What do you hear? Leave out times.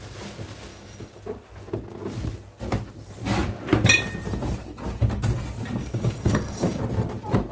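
Irregular rustling of a cardboard box and the clear plastic bag around an air fryer as it is pulled out of the box, with occasional knocks and bumps of the box and appliance.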